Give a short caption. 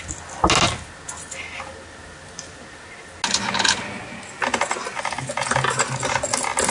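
Victorinox Swiss Army knife tools being worked by hand.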